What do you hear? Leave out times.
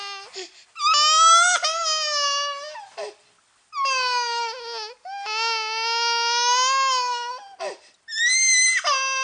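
A single sharp click.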